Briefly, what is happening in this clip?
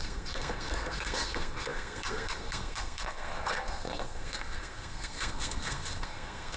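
Close-up handling sounds of a Shimano XTR hydraulic disc-brake bleed: a plastic syringe drawing mineral oil from a bottle and a bleed funnel being fitted to the brake lever, with rubbing, small clicks and light knocks throughout.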